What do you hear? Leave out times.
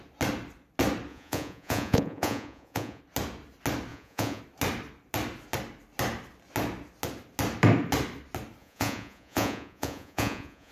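Boxing gloves punching a water-filled free-standing floor punching bag on a spring stem.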